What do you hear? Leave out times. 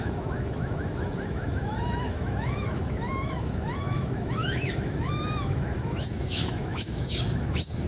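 Small animal calls over a steady low rumble.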